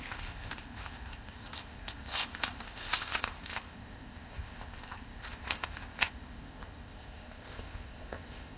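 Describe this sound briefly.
Packaging being handled.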